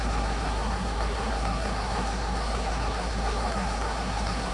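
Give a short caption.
Engines of sand-pumping barges running steadily with a constant low rumble.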